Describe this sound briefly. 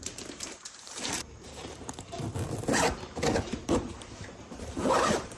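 Zippers on an Arctic Fox gamer backpack being pulled, several separate zips, with the rustle of the bag being handled between them.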